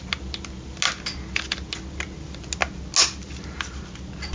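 A flathead screwdriver pries at the plastic hook latches of a Maxtor OneTouch III Mini external hard drive case, making scattered small clicks and taps. Sharp plastic snaps come about a second in and again around three seconds in, and the loudest, a quick double snap near the end, is the latch breaking free.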